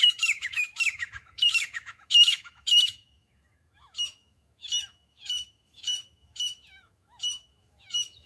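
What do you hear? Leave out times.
Grey francolin calling: fast runs of sharp, high notes.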